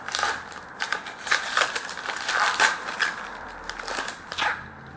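A hockey card pack's wrapper being torn open and crinkled by hand: a run of sharp rustles and crackles, loudest midway, stopping near the end.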